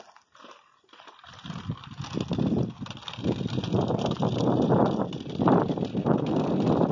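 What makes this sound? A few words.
measuring wheel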